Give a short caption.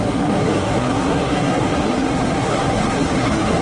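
Ocean surf.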